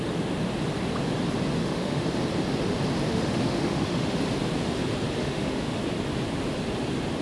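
Steady rushing noise, even throughout, with no distinct sounds standing out.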